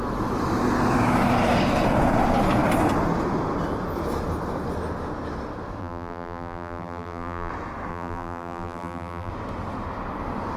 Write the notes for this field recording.
Vehículos pasando por el libramiento (Blvd José María Morelos). I made this recording on February 22, 2020, at 7:03 p.m. I used a Tascam DR-05X with its built-in microphones and a Tascam WS-11 windshield. Original Recording: Type: Stereo, Esta grabación la hice el 22 de febrero 2020 a las 19:03 horas.